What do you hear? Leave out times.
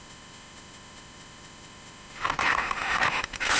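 A steady electrical hum.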